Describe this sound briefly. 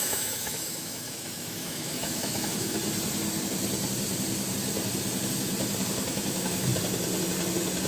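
CNC cutting torch cutting through thick steel plate: a steady, loud hiss of the cutting jet.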